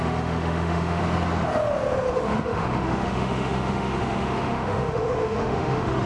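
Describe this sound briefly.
Scania 112 truck's turbocharged six-cylinder diesel pulling under load, heard from inside the cab.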